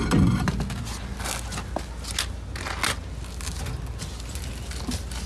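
Steel wheel and tyre being pulled off the rear hub studs of a 1949 Chevy DeLuxe: two metal knocks at the start, then sharp clicks about two and two and a half seconds in as the rim scrapes off the studs.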